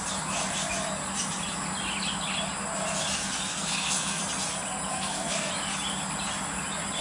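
Outdoor ambience of insects trilling and birds chirping, with short calls repeating every second or two, over a steady low hum.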